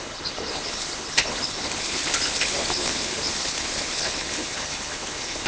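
Chicken pieces sizzling on a gas grill, a steady hiss, with a couple of brief clicks.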